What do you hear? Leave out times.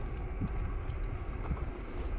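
Wind buffeting the microphone over the running noise of a bicycle rolling along a paved path.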